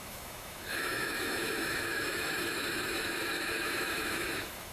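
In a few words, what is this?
breathing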